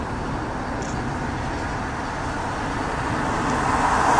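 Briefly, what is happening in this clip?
Steady rumble of a freight train rolling by, BNSF GE diesel locomotives hauling intermodal cars.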